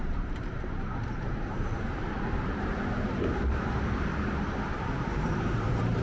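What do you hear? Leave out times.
City street traffic: the steady hum and rumble of passing road vehicles.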